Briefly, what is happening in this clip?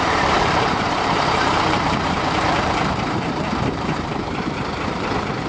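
Big diesel truck engine running steadily.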